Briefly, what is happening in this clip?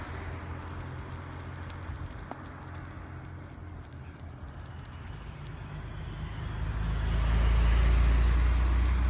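Highway traffic passing close by, vehicles going past one after another in swells that rise and fade.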